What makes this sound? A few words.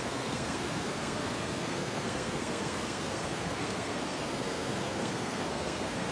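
background hiss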